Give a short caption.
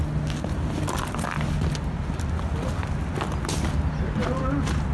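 Footsteps on dirt and handheld-camera handling noise, with scattered clicks and knocks.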